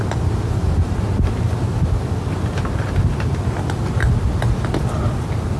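A cat eating dry kibble from a plastic tray: irregular small crunches and clicks, a few of them sharper, over a faint low rumble.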